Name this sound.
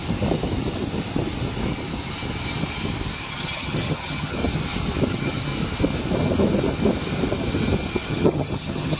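aircraft engine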